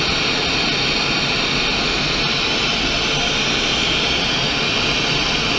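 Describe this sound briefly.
Hot air from a rework station blowing a steady hiss onto solder paste on a new graphics-card power connector's pins, heating it to reflow.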